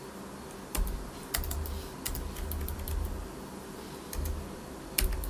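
Computer keyboard typing: a few separate keystrokes with pauses between them, along with dull low thuds.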